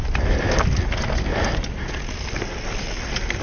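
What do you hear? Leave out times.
Trek Remedy 8 mountain bike rolling down rocky trail: tyres on rock and the bike rattling, with wind rumbling on the helmet camera's microphone.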